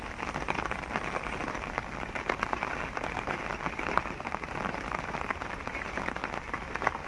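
Heavy rain falling steadily: an even hiss thick with many small, sharp drop ticks.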